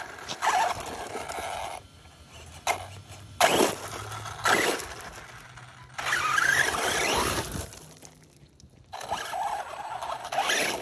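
Electric RC truck driving in several short runs: its motor whines up and down in pitch while the tyres scrabble over asphalt and loose gravel.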